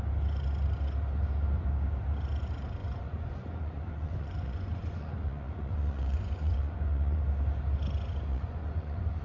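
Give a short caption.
Tabby cat purring steadily while being stroked.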